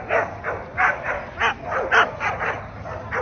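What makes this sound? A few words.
dog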